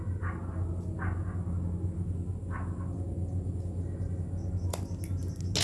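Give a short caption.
Scissors snipping through rolled craft-paper sticks.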